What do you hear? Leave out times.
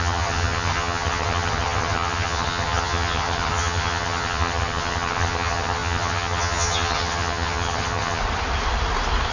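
Steady rain hiss.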